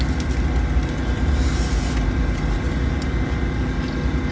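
Steady low hum of a car idling, heard from inside the cabin. Over it come faint crunches and clicks of someone biting and chewing a fried egg roll.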